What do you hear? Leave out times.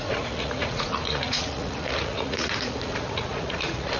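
Close-up eating sounds: chewing and biting on chicken feet coated in chili sambal, with many irregular sharp crunches and wet mouth clicks.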